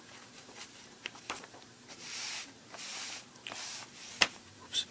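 Newspaper pages rustling and crinkling as they are handled, with several sharp clicks. The loudest click comes about four and a half seconds in.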